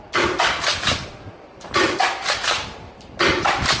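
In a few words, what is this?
airsoft shotgun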